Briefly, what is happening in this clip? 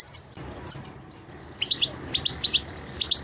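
European goldfinch calling.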